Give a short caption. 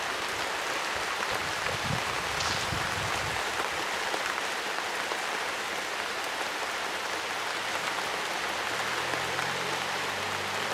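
Heavy rain falling steadily on flooded ground.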